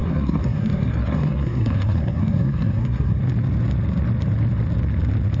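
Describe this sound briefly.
Longboard wheels rolling over asphalt, a loud, steady, gritty rumble picked up right at the board.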